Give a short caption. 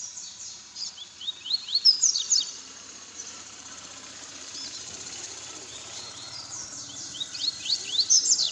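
Caged seedeaters (coleiro and papa-capim) singing.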